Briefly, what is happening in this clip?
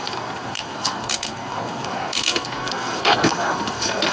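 Nylon cable ties being pulled tight around a car's rubber air-intake hose, their ratchets clicking in short runs, with plastic handling clicks.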